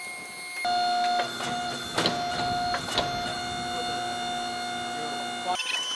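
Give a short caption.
Coal Iron Works 25-ton hydraulic forging press running, its pump holding a steady hum with a high whine, while it squeezes a hot steel billet square. The sound changes abruptly a few times.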